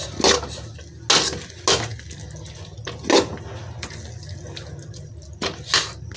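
Thick masala sauce simmering in a kadai, with about six separate pops of bubbles bursting, two of them close together near the end.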